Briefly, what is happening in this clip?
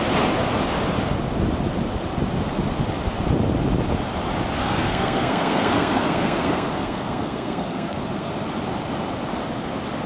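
Sea surf breaking and washing up a sandy beach.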